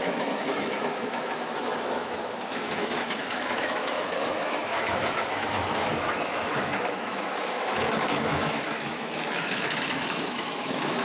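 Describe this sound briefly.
1930s Lionel 249E tinplate toy steam locomotive running on O-gauge track at about 9 volts: a steady whir of its motor and gears with wheels clattering on the rails.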